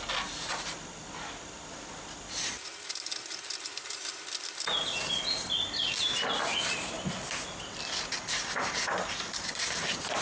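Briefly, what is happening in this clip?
Hands rubbing and leafing through the paper pages of a thick handbound book on a wooden table.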